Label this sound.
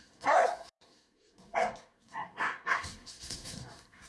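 dog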